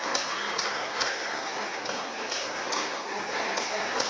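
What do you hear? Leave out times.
School marching band (band melam) playing.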